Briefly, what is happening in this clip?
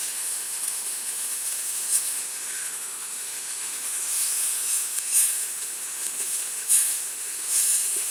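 Pigeon curry bubbling and sizzling in a stainless steel pot, a little water having just been added to the fried meat and masala to cook down.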